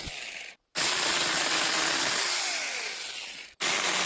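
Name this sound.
electric chainsaw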